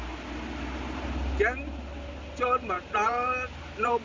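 A low rumble from a passing vehicle, swelling to its loudest about one and a half seconds in and then easing, followed by a man speaking for about two seconds.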